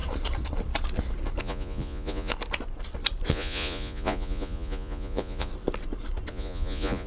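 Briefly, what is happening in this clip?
Close-miked chewing of crispy battered fried chicken.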